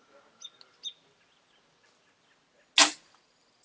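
Compound bow shot: one loud, short snap of the string and limbs as the arrow is released, about three seconds in. About a second later comes a single short, sharp knock, with faint bird chirps in the quiet before the shot.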